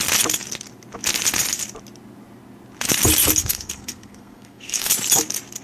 Key Rattle: Metal clanging. Recorded with the WinCret microphone forthe purpose of being used in games.